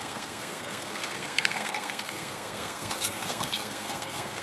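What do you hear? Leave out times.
Steel haul rope of a Piemonte Funivie ski lift running over the sheave rollers of a line tower: a steady running noise with a faint low hum and a few light clicks.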